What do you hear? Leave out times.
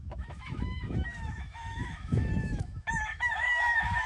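Roosters crowing one after another, several separate crows from more than one bird, with clucking between them.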